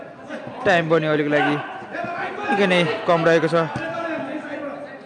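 Speech: a man's low voice commentating on the match in short phrases with pauses.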